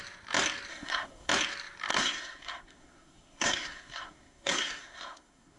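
Six shots from a .22 rimfire mini rifle, fired singly at an uneven pace over about five seconds.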